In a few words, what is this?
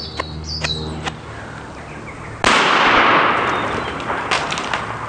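shotgun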